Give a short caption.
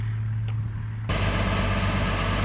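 Gleaner combine harvester running: a steady low engine hum.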